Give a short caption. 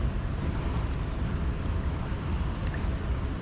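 Wind buffeting the microphone in a steady low rumble, with a few faint scattered clicks.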